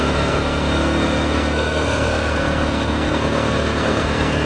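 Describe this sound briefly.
Yamaha Grizzly ATV engine running steadily under way on a paved road.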